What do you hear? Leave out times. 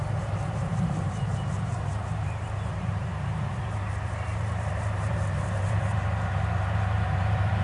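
SNCF diesel locomotive approaching with its train from a distance: a steady low engine drone that grows gradually louder.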